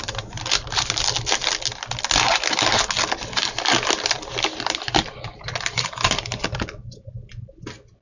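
Foil wrapper of a 2020 Donruss Optic football card pack crinkling and tearing as it is worked open by hand. There are dense crackles for about seven seconds, then only a few scattered clicks near the end.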